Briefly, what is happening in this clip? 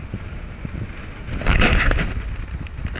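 Wind rushing over an action camera's microphone on a moving road bicycle, with a steady low rumble beneath.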